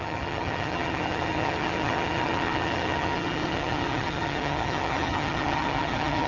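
Tomos A3 moped's small two-stroke engine running at a steady cruising pitch while riding, with wind and road noise.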